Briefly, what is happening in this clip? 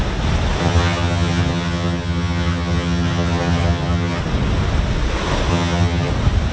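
Wind buffeting the microphone at open sea, a steady low rumble, with the wash of waves swelling now and then.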